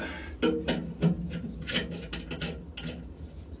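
Small metal clicks and scrapes from hand-fitting compression-fitting parts, a nut and olive, onto the gas pipework, with a brief mutter about a second in.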